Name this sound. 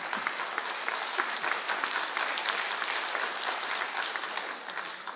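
audience applause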